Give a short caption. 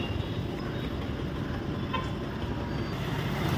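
Steady rumble of passing road traffic.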